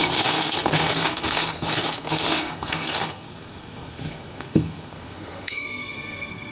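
Loose ChaoBao plastic building bricks clattering and clicking against each other as hands push through a pile of them, for about three seconds. A few faint clicks follow, then near the end a single ringing tone starts suddenly and fades away.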